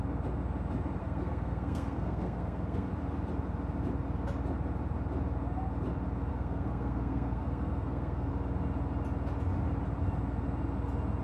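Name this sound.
diesel train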